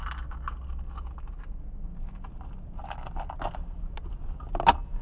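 Low, steady rumble of a car's cabin creeping along in traffic, with scattered small clicks and rattles and one sharp click about five seconds in.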